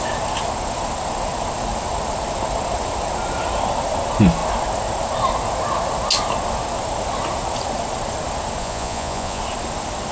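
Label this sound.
room tone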